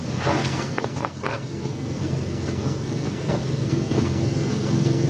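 Steady engine hum of a motor vehicle running, with a few short clicks between about half a second and one and a half seconds in.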